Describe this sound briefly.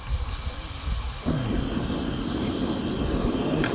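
Gas hissing from a Trangia stove's canister gas burner as the valve is opened.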